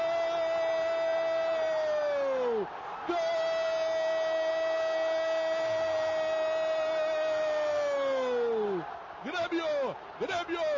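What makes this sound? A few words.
commentator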